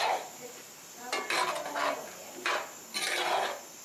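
A metal utensil stirring and scraping cubed pumpkin against the side of a large aluminium pot, in about five separate strokes with a faint metallic ring.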